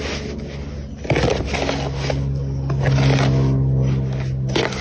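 Laundry detergent powder being worked by hand and stirred with a spoon in a plastic tub: a soft, gritty rustling and scraping. From about two seconds in a steady low hum joins it.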